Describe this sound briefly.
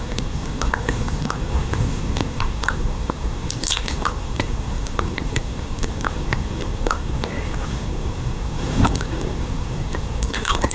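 Hair being combed and played with close to the microphone.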